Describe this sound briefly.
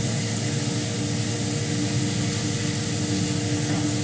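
Wok stir-frying over a high gas flame.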